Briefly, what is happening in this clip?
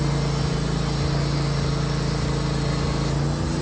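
Wood-Mizer LT15 band sawmill cutting through a log under load: a steady engine drone with the band blade's sawing noise.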